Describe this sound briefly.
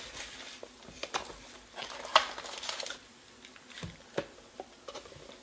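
Trading-card packs and boxes handled by hand: wrappers tearing and crinkling, and cardboard and cards tapping and sliding, in irregular short bursts with sharp clicks.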